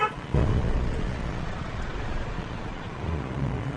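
Road traffic: cars and motorbikes driving past in a steady wash of engine and tyre noise. A short double beep sounds right at the start.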